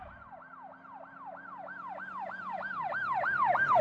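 Emergency-vehicle siren in yelp mode, a fast rise-and-fall wail repeating about three times a second and growing steadily louder, as if approaching.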